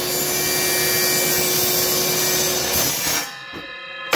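Miter saw running with its blade cutting into an aluminium compressor motor housing for about three seconds, starting abruptly. The saw is then switched off and winds down with a lingering metallic ringing, and there is a sharp click near the end.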